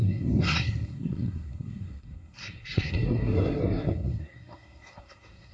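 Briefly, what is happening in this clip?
Outdoor rural ambience.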